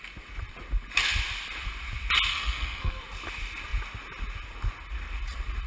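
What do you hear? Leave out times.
Hockey skate blades scraping and carving the ice, with sharp clacks of sticks and puck.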